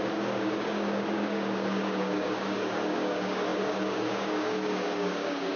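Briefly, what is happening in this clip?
Pro stock two-wheel-drive pulling truck, a 1987 Chevrolet C-10, running at full throttle as it drags a weight-transfer sled down the track.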